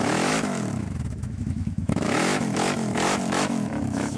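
Quad ATV engine revving up and down over and over as the stuck machine tries to pull itself out of a mud hole.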